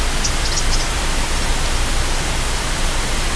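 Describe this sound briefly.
A loud, steady rushing hiss, even throughout.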